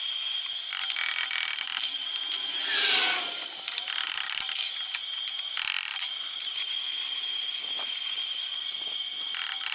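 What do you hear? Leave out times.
Chipping hammer knocking slag off a fresh stick weld on a steel pipe leg and foot. It comes as four bursts of rapid metallic tapping and scraping, with a faint steady high whine underneath.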